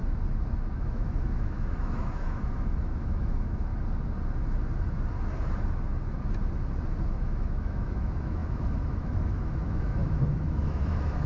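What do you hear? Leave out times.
Renault T480 truck cab at cruising speed: steady diesel engine drone and tyre and road rumble inside the cab, with a few faint swells as oncoming vehicles pass.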